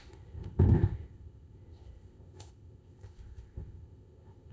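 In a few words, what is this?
drill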